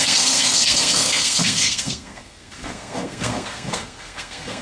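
Shower water running for about two seconds, then shut off abruptly, followed by a few scattered light knocks and rustles.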